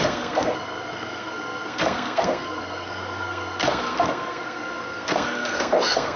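Photo printer printing a photo-booth strip: a steady motor whine broken by pairs of clicks every second or two, a quick run of clicks late on, and a motor tone that rises and holds near the end.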